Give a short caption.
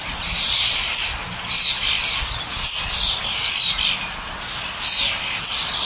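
Wild songbirds singing, a steady run of short, quick chirped notes over a faint low rumble.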